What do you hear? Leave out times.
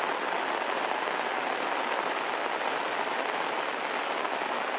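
Heavy rain falling steadily, an even, unbroken hiss of drops.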